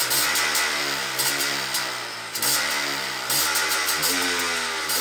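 Freshly rebuilt MZ ETZ 301 two-stroke single-cylinder motorcycle engine being revved by hand at the throttle, its speed rising and falling several times in quick blips. The engine has just been newly assembled and is still awaiting fine tuning.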